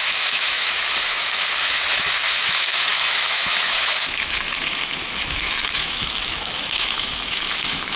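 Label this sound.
frying bacon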